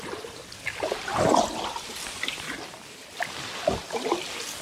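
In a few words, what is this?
paddle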